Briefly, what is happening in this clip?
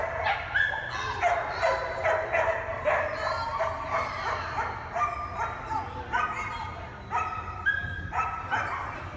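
A dog barking and yipping over and over in quick strings of short, high barks.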